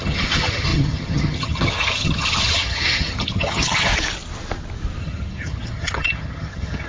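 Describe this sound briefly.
Water splashing and lapping around a kayak hull.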